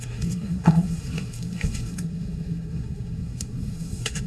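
Trading cards handled with gloved hands: scattered light clicks and rustles over a steady low hum.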